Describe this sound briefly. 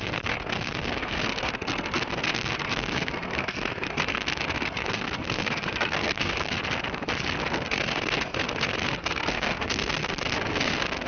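Loud steady wind rush on the microphone of a camera on a moving motorcycle.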